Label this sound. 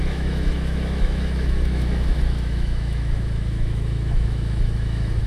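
scooter engine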